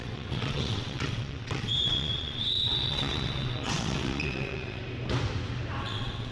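A volleyball bounced on a hardwood gym floor four times, about every half second, then struck hard by a jump serve about three and a half seconds in, with two more ball impacts after it. A steady low hum runs underneath, and a high steady tone is held for about two seconds before the serve.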